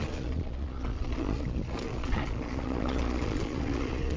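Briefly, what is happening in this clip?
Mountain bike riding a rocky trail: the tyres rumble and the bike clatters over rocks, with many short knocks, under a steady rush of wind on the camera's microphone.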